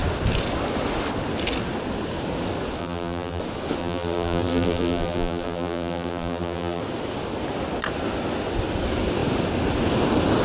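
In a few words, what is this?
ocean waves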